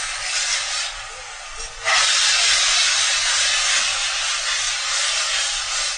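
Grated potato pancake sizzling in hot oil in a frying pan, a steady hiss. About two seconds in there is a short knock as the pancake is turned over, and the sizzling is louder after it.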